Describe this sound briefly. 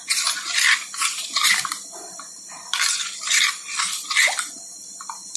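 A steel spoon stirs runny rice batter that is being thinned with water, scraping and clinking against the bowl in irregular bouts.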